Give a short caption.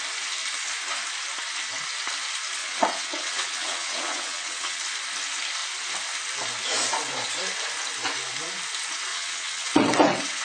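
Meat sizzling steadily in a frying pan, with a few knocks from the cooking.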